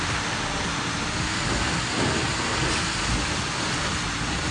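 A vehicle working its way down a steep, rough dirt track: a low engine hum under a steady noisy rush of wheels and body noise, with a few brief knocks.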